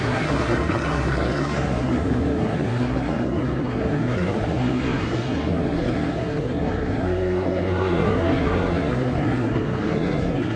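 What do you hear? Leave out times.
Dirt bike engine racing, heard from a camera on the bike: its pitch climbs and drops again and again as the throttle is opened and closed.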